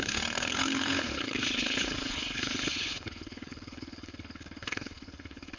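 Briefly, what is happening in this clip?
Yamaha Raptor 700R quad's single-cylinder four-stroke engine revving hard through a mud hole.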